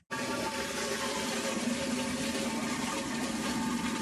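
A toilet flushing: a loud rush of water that starts suddenly and cuts off abruptly about four seconds later.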